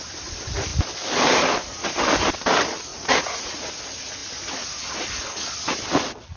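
Water spraying from a hose wand onto a bare aluminum engine block, an uneven hissing spray that cuts off near the end.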